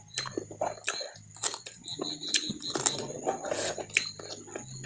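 Close-up mouth sounds of a person eating rice and curry by hand: many short clicks and smacks of chewing and lips. A low steady hum lies underneath, breaking off briefly a few times.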